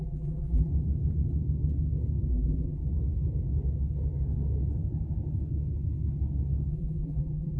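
Steady low rumble heard inside the passenger car of a Lastochka (Siemens Desiro RUS) electric train running along the track, with a few faint ticks.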